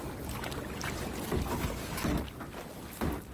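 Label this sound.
kayak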